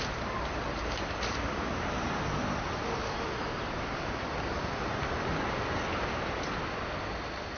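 Steady hum of street traffic coming through an open shop front, with a few light clicks in the first second and a half.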